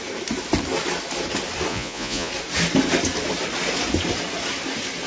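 Kittens scuffling and play-fighting on cardboard boxes: scattered soft taps, scrapes and knocks from paws and bodies on the cardboard.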